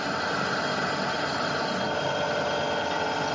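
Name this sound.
machinery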